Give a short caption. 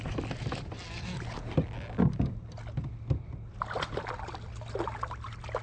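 Water sloshing and trickling against a kayak's hull.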